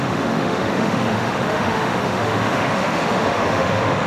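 Steady road traffic: car engines and tyre noise, with a low engine hum under an even rush.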